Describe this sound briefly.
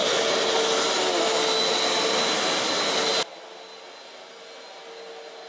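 Upright vacuum cleaner running on carpet.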